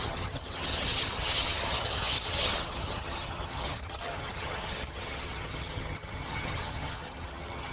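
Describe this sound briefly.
Cessna 208 Caravan cargo plane's single PT6A turboprop engine and propeller running as it taxis past, a steady loud propeller drone.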